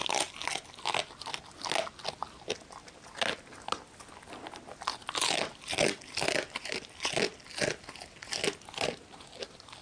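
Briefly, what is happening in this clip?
A Labrador retriever mix dog crunching and chewing a duck neck bone treat.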